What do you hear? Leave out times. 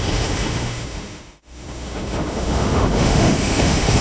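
Honda TMX 125's single-cylinder four-stroke engine running at road speed, mixed with steady wind rush on the microphone.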